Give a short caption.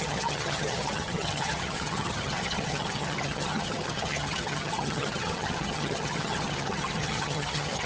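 Steady rush of a waterfall with small birds chirping now and then over it.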